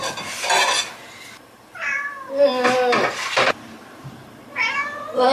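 A cat meowing while dishes are washed: two drawn-out meows that bend up and down in pitch, about one and a half and four and a half seconds in. Dishes clatter at the sink just before them, with one sharp clink about half a second in.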